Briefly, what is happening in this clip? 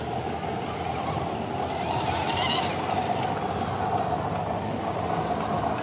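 Electric RC crawler's motor and gears whirring steadily.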